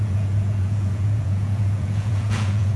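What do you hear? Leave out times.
Steady low electrical hum of shop refrigeration, the display freezer and chillers.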